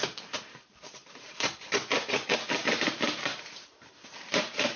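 Fingers and nails tapping and rubbing on the lid of a corrugated cardboard box, as a run of quick clicks. There are a few scattered taps at first, a dense flurry in the middle and another short flurry near the end.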